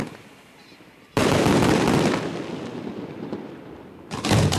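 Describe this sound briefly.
Fireworks.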